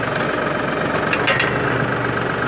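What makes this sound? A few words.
tractor engine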